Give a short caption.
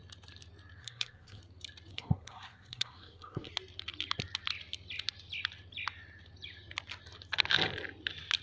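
Indian ringneck parakeet cracking and crunching roasted chickpeas with its beak.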